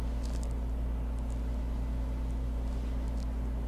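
A steady low mechanical hum, with a few faint clicks about half a second in and again past three seconds.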